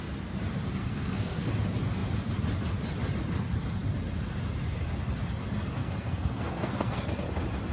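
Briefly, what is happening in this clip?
Double-stack intermodal freight cars rolling past close by, a steady low rumble of steel wheels on rail.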